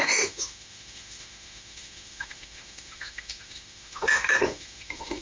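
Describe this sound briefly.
A spatula scraping and knocking against a nonstick frying pan while stirring a thick masala, in short bouts with quiet gaps.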